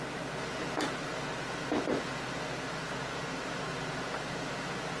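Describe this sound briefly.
Small steel gun parts and hand tools clicking as they are set down and handled on a workbench.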